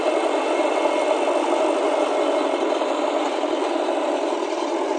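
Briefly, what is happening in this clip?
JCB 3DX backhoe loader's diesel engine running steadily while the machine works earth.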